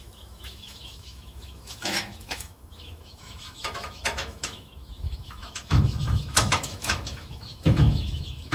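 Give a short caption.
Scattered metal clicks and knocks of hand tools and bolts as a radiator is bolted into its support.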